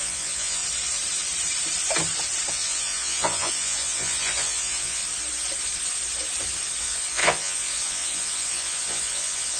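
Shrimp and pork pieces frying in a pan: a steady sizzle broken by a few sharp pops, the loudest about seven and a half seconds in.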